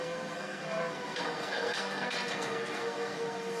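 A few sharp metallic clanks and chain rattles as a liquid-nitrogen-shrunk steam locomotive cylinder liner, hanging from a hoist chain, is guided into its cylinder. Under them runs a steady workshop machine hum with a whine that slowly falls in pitch.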